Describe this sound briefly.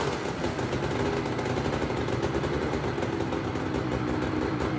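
1971 Skiroule RT500 snowmobile's two-stroke engine starting suddenly after years of sitting and running.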